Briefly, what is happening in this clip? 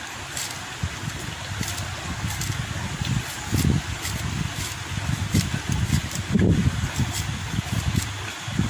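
Steady rush of a shallow river running over rocks, with irregular low rumbles and thumps over it.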